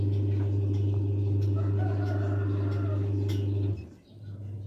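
A Pelung rooster crowing with its long, deep drawn-out crow. A loud steady low hum runs underneath and cuts off about four seconds in.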